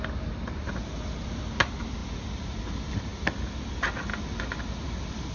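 A few small sharp clicks and taps of a laser-cut copper disc being handled with a cotton work glove against the steel machine bed, the sharpest about two seconds in and a quick run of them near the end, over a steady low hum.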